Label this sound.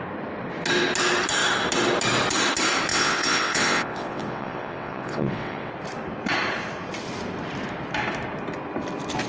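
metal tapping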